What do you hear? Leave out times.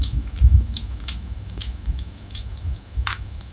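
Five-week-old British Shorthair kitten eating shredded meat from a plate: faint, irregular chewing and smacking clicks, with a few soft low thumps.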